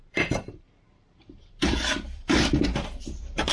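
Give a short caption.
Steel trowel scraping and rubbing fresh mortar along the joints of firebrick masonry in repeated rasping strokes.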